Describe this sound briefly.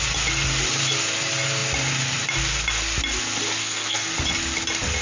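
Ridge gourd and telagapindi curry landing in a kadai of hot oil tempering and frying with a steady sizzle, which swells a moment in. A spoon scrapes the mixture in from the other pan with light ticks against the metal.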